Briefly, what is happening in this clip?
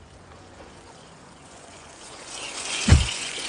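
Low ambience with faint voices.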